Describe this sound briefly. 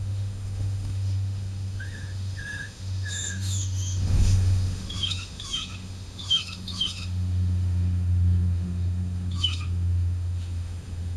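House sparrows chirping in short scattered bursts over a steady low hum.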